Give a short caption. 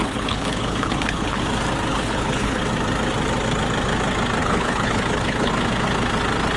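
Car engine idling as the car creeps over boxed chocolates and foil wrappers.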